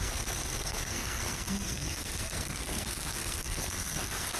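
Bonfire of paper and plastic waste burning, crackling with scattered sharp pops over a steady high hiss.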